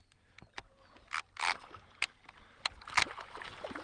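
Hooked perch thrashing at the water's surface as it is reeled in to the boat: a quick series of sharp splashes and clicks.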